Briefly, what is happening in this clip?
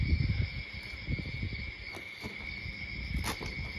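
Insects chirring.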